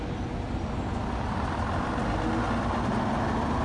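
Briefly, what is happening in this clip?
Diesel engine of a London Transport RF-type AEC Regal IV single-deck bus running as it drives slowly away across the forecourt.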